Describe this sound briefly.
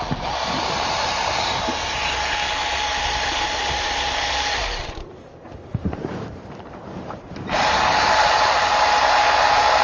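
Milwaukee cordless electric ratchet with an 8 mm socket backing out the water pump bolts.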